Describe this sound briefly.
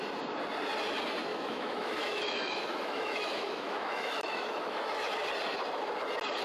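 Freight train of intermodal well cars rolling past close by. Its steel wheels keep up a loud, steady rumble with a regular, repeating clickety-clack over the rail joints.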